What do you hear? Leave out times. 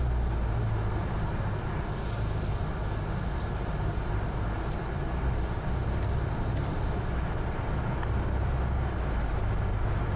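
Cabin sound of a moving Transperth city bus heard from the front seat: a steady low engine and road rumble, with scattered small rattles and clicks from the interior fittings.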